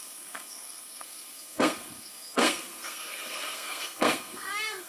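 Three sharp knocks, the second less than a second after the first and the third about a second and a half later, then a short whiny monkey call that rises and falls near the end.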